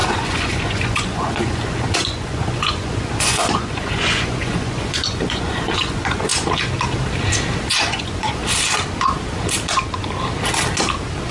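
Close-miked mouth sounds of a person eating a chewy candy: irregular wet smacks, clicks and chewing.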